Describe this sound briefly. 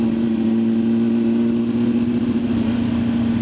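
Honda Hornet 600's inline-four engine heard on board while riding.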